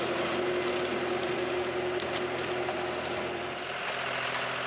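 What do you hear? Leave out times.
John Deere 5055D tractor's diesel engine running steadily while driving a rotary tiller through soil.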